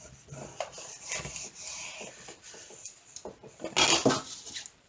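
White plastic scraper rubbing and scraping over a plastic sheet, with small ticks and scratches. About four seconds in comes a loud, brief plastic clatter as the scraper is set down on the sheet.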